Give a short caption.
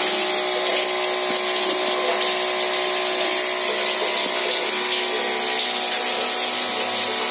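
Small 12 V DC water booster pump running with a steady hum, and water pouring from the tap and splashing into a tub.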